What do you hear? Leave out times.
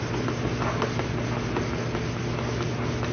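Steel knife blade rubbed back and forth on wet baking soda over a leather pad, a quiet scratchy rubbing with small scattered clicks as the blade is mirror-polished and fine sanding marks worked out.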